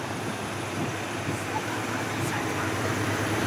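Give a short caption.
Passing road traffic.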